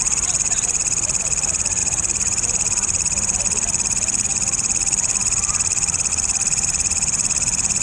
Taipei EXPO Park, Taiwan - Night in the park
Night in the park, Insects, Traffic Sound, People walking in the park
Please turn up the volume a little
Zoom H6, M/S
17 February 2014, 20:13